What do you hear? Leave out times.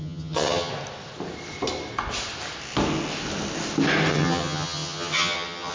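Old Graham Brothers traction elevator arriving with a low hum.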